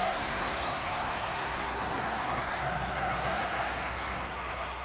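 Jet engines of an Airbus A330-200 on final approach: a steady rushing noise with a thin high whine over a low rumble. The hiss thins a little near the end.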